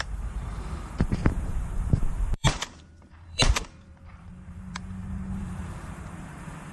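Two shotgun shots about a second apart from a double-barrelled shotgun fired at pigeons. Before them come a few small clicks and rustling as the gun is handled, and a faint low hum runs on after the shots.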